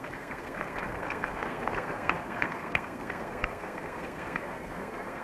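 Audience applauding, a dense patter of many hands clapping that swells up at the start and then holds steady, heard dull and thin on an old broadcast recording.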